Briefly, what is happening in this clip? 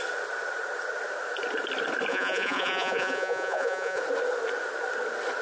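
A scuba diver breathing through a regulator, heard underwater.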